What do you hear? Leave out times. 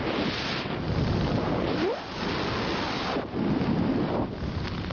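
Wind buffeting a small camera microphone during a parachute canopy descent: a loud, uneven rush of noise that swells and dips in gusts.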